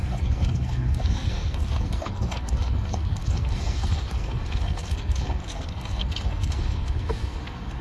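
Wind rumbling on the microphone, with water lapping softly against the shore rocks and a few small scattered clicks.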